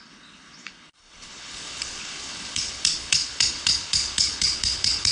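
A hammer driving a tent peg into the ground: a steady run of about fourteen sharp strikes, each with a short ring, about four a second, starting about three seconds in.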